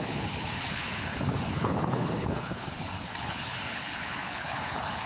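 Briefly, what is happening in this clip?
Diesel engines of a CAT 953D track loader and a John Deere 130G excavator running while they work demolition debris, with wood and rubble crunching and clattering.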